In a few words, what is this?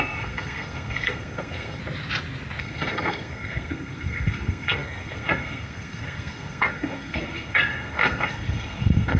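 hand tools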